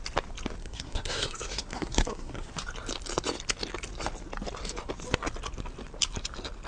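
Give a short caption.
Close-miked eating: a person chewing and biting food, with irregular sharp mouth clicks throughout.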